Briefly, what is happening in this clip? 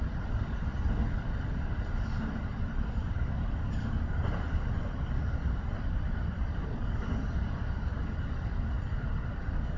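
Running noise of a JR Kyoto Line local electric train at speed, heard from inside behind the driver's cab: a steady low rumble of wheels on rail with a faint whine above it.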